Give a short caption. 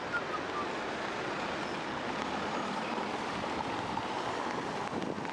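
Street traffic on a wet road: a steady hiss of tyres and engines.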